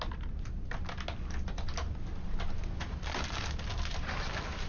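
Wrapped candies being handled and rummaged through: crinkling plastic wrappers and many quick, irregular light clicks of candies knocking together.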